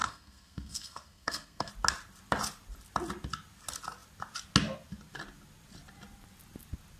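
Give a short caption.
A spoon scraping and clicking against a glass bowl as it stirs a thick paste of gram flour and milk, in irregular strokes.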